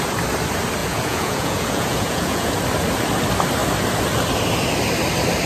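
Steady rush of a waterfall pouring over rocks into a pool, breaking off abruptly near the end.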